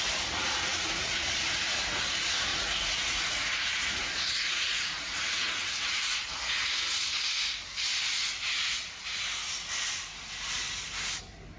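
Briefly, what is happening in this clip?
Steam locomotive Sir Nigel Gresley, an LNER A4 Pacific, hissing loudly as it releases steam.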